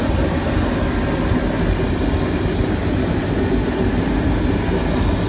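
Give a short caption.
Steady flight-deck noise of a Boeing 737-700 in flight on approach: a constant rushing drone with a low hum, unchanging throughout.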